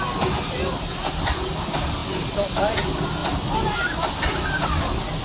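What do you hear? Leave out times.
Antique machinery running.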